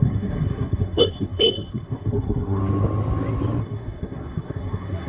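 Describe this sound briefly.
Auto rickshaw engine running in traffic, its pitch rising and falling as it speeds up and slows.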